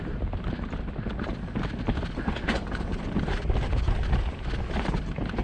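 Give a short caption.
Mountain bike descending a rough dirt trail: tyres rumbling over roots and ruts with a constant irregular clatter of the bike rattling, over a heavy low rumble of wind on the camera microphone.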